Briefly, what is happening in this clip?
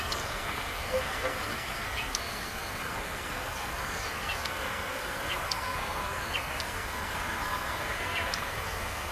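Small birds giving many short, high, quick chirps scattered through a meadow soundscape, over a steady low rumble.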